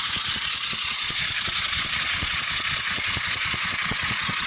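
Battery-operated flying bald eagle toy running: its small electric motor and gear train whir steadily with a rapid clicking clatter as the wings flap.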